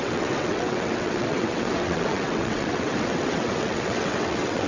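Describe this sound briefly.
Steady rush of churned water from a boat's wake.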